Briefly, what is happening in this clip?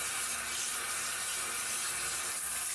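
Bathroom sink tap running, a steady rush of water into the basin, turned on to rinse face cleanser off.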